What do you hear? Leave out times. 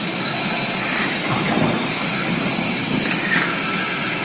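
IVAC PV-500 industrial vacuum starting up and running, a loud steady rush of air drawn in through its suction hose as it is passed over objects on the floor.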